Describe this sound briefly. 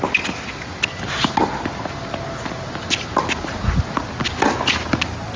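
Tennis balls struck by rackets and bouncing on the court during a rally.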